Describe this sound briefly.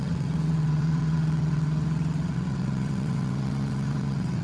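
Ford F150 truck engine running with Dr Pepper in the crankcase in place of oil, being run until it seizes.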